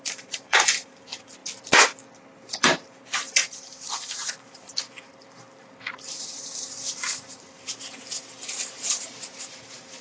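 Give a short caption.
Paper and plastic wrapping rustling and crinkling as a small item is unwrapped by hand, with a few sharp clicks and knocks.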